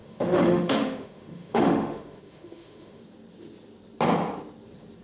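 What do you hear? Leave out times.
A whiteboard duster wiped across a whiteboard in about six quick, separate scrubbing swipes, each fading fast, with the gaps between them getting longer.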